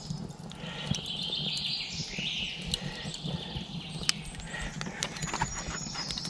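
Charcoal burning in a small folding steel Firebox stove, crackling faintly with a few scattered sharp pops.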